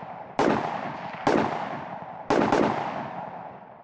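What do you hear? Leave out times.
AR-15-style rifle fitted with a prototype muzzle brake, fired semi-automatically in quick succession.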